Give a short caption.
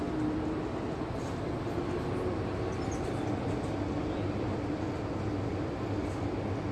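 MTR M-Train metro car running, heard from inside the saloon: a steady rumble of wheels on rail and running gear.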